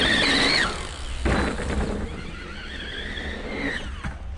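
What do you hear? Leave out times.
CYC X1 Pro Gen 4 mid-drive electric motor whining under power on the 72-volt test bike. Its pitch rises as the bike accelerates and falls away again, several times over, above a rumble of riding noise.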